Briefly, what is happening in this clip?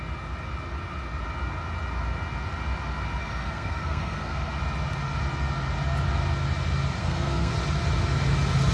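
Union Pacific diesel locomotive approaching at the head of a freight train.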